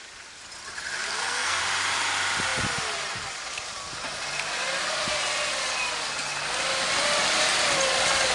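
VIS-23461 Niva-based car's engine coming in about half a second in and revving up and down repeatedly as it works through mud toward a washed-out stream, getting louder as it nears.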